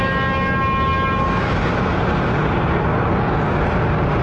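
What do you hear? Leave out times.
Test firing of the Bloodhound SSC prototype hybrid rocket with its Cosworth Formula One engine-driven pump: a very loud roar starts abruptly. The engine's whine holds steady.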